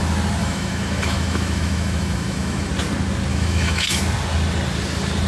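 A motor engine runs steadily with a low drone. A few short sharp clicks or clanks come over it, the loudest about four seconds in.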